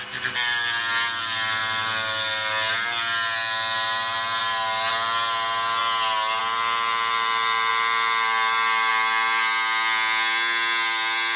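Proxxon FBS 240/E mini drill-grinder running steadily with a high whine as its small cutter bit cuts into a piece of plastic. The pitch dips briefly twice as the bit is loaded.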